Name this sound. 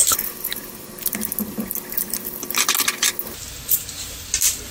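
handling noise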